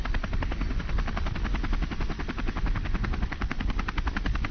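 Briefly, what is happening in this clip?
Helicopter rotor chopping rapidly and steadily over a heavy low rumble.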